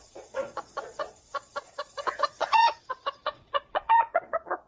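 Chicken clucking in quick repeated clucks that grow louder, with two longer, louder squawks about three and four seconds in.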